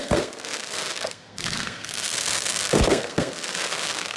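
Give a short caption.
Fireworks.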